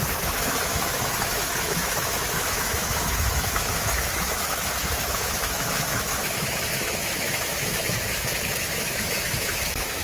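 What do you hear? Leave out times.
Steady rushing, splashing water.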